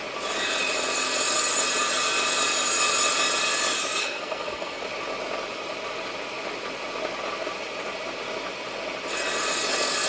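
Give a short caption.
Table saw starting up and running steadily.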